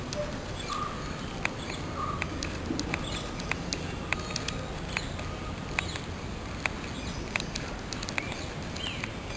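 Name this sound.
bird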